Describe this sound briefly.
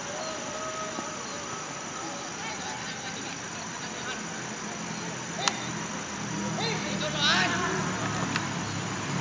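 Football match sounds on a grass pitch.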